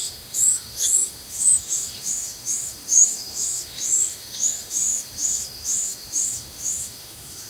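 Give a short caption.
White-eye nestlings begging while a parent feeds them.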